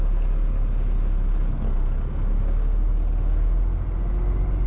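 Cement truck's diesel engine running steadily, a deep even rumble with no change in pace.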